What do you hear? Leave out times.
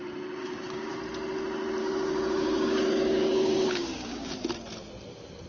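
Sampled semi-truck diesel engine sound played through the RC truck's onboard speaker by its ESP32 sound controller.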